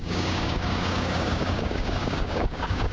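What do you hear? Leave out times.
Small tiller outboard motor on a Gheenoe skiff running steadily at speed, a low drone under heavy wind buffeting on the microphone and rushing water.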